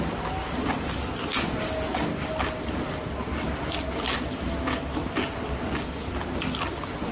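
Close-miked chewing and biting of raw cucumber, with scattered crisp crunches and wet mouth clicks.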